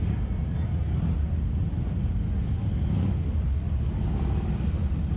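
Steady low rumble of motorcycle engines running, with faint voices behind it.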